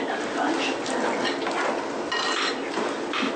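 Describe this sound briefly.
Spoons scraping and clinking against a bowl and a baking tray as prune filling is spooned onto dough, in scattered small clicks and scrapes.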